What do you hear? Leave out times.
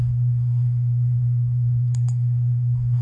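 A steady low hum, one unchanging tone, in the recording.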